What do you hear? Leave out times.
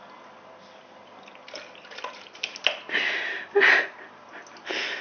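A cat pawing and splashing the water in an electric pet drinking fountain.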